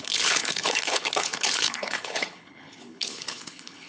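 Foil trading-card pack wrapper crinkling as it is pulled open. The crinkling is dense for about the first two and a half seconds, then drops to quieter rustling as the cards come out.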